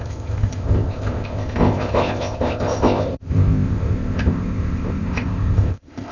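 Diesel engines of a JCB 3DX backhoe loader and a tractor running at a worksite, with a stretch of rough scraping and clatter about two to three seconds in. The sound cuts out suddenly for a moment twice, then returns to a steady engine drone.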